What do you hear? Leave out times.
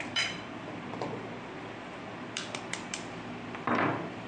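Glass and ceramic kitchen bowls knocking and clinking against each other and the tabletop as they are handled. There are about eight separate knocks, one bright ringing clink, and a quick run of sharp clicks.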